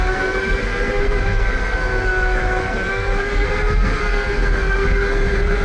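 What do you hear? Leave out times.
Go-kart running at speed, its drive giving a steady whine that rises and falls gently in pitch as it speeds up and slows, over a low rumble.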